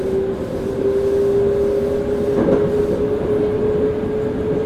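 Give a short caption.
Toei 5300 series subway train from inside the car, running through the tunnel: steady rumble of wheels on rail with a few sharp clicks.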